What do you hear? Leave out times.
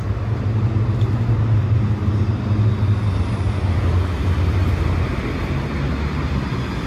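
Brussels TNG low-floor tram approaching on street tracks.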